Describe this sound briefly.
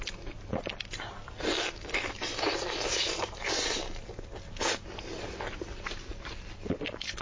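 Close-miked biting and chewing of roast chicken, with wet smacking mouth sounds and many short crunches and crackles.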